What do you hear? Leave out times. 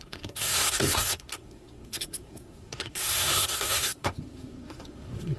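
Metabo cordless drill boring a series of short shelf-pin holes through a Kreg drilling jig into a cabinet panel.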